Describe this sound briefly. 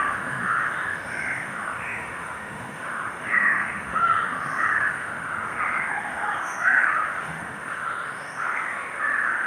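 A dense chorus of birds calling over one another, dominated by harsh crow-like caws, with scattered higher chirps and a thin steady high tone behind.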